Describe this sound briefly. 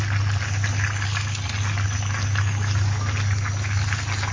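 Beef and potato curry bubbling in a wok on the stove over a steady low hum.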